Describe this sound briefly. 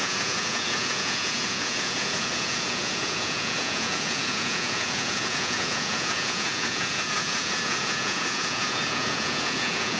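Empty hopper cars of a freight train rolling past: a loud, steady roar of steel wheels on rail.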